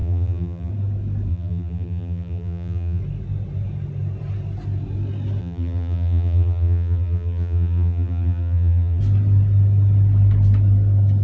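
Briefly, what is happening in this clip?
Steady low mechanical hum of machinery running aboard a motor yacht, swelling and easing slightly in loudness, with a few light knocks.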